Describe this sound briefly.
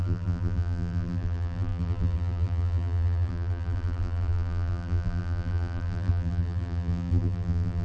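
Motorcycle engine running steadily while riding, with a higher whine that rises and falls a few times as the revs change, over steady wind and road noise.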